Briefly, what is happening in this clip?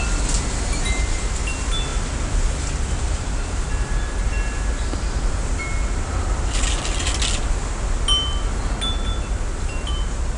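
Chimes tinkling: scattered single notes at several different pitches, irregularly spaced, over a steady low hum.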